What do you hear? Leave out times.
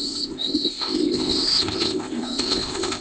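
Domestic pigeons in a coop cooing continuously, several birds overlapping, with a short high chirp repeating over and over above them.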